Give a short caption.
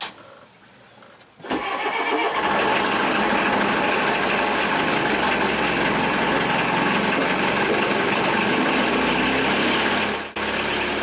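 A boat engine starting.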